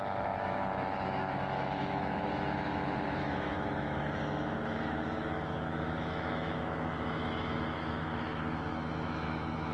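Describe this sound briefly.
Paramotor engine and propeller droning in flight.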